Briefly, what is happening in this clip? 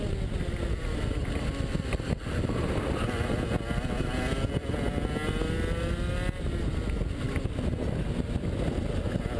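A 125cc two-stroke TAG kart engine under racing load. Its pitch climbs steeply as it accelerates out of corners and drops as the driver lifts for the next one, several times over.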